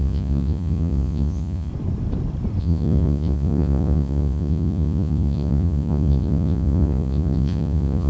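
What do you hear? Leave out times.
Wind buffeting the camcorder microphone: a steady, loud rumble with a few faint ticks over it.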